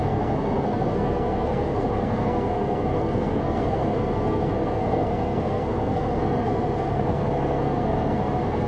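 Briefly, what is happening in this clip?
Caterpillar C9 inline-six diesel of a 2004 Neoplan AN459 articulated bus, heard from inside the bus, running steadily with a constant drone.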